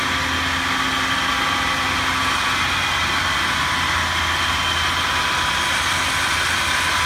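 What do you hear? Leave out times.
Crane truck engine running steadily.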